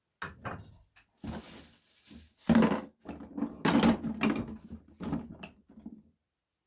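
Reindeer antler pieces and wooden offcuts clattering against each other and the sides of a plastic crate as they are rummaged through by hand: a run of irregular knocks, loudest about two and a half and three and a half seconds in.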